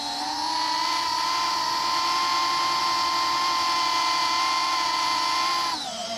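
Holybro Kopis 3-inch cinewhoop's brushless motors and ducted propellers whining at a steady pitch in forward flight. The pitch rises slightly about half a second in and drops near the end as the throttle eases off.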